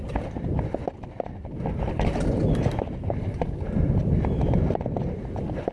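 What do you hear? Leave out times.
Mountain bike rolling fast down a wet dirt singletrack: a steady rumble of tyres on the ground, with irregular sharp clacks as the bike rattles over bumps and roots.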